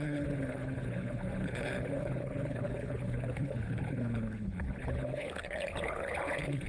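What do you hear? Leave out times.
Underwater sound beside a sailing schooner's hull as it moves at about 2.5 knots: water rushing past the submerged camera, with a low hum that wavers slowly in pitch throughout.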